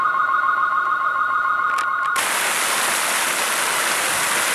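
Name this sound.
fountain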